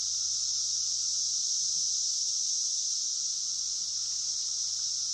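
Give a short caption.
Shallow creek water hissing and trickling steadily around a wading angler.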